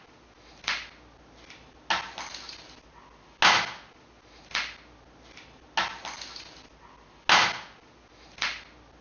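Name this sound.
clicks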